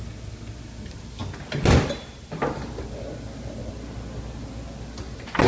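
Two hard slams of doors being shut, about one and a half seconds in and again near the end, with a lighter knock just after the first. A low steady hum is heard before the first slam.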